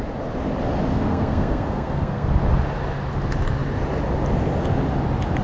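Steady low outdoor noise of road traffic mixed with wind on the microphone, with a faint low hum through the middle seconds.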